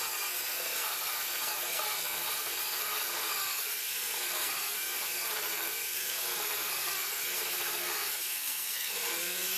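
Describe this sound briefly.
Corded electric drill driving a hole saw into an old timber board: the motor whines steadily as the saw's teeth grind through the wood.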